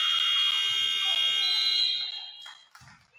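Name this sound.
scoreboard horn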